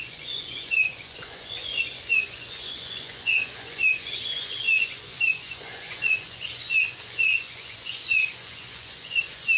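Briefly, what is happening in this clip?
Pine grosbeaks calling.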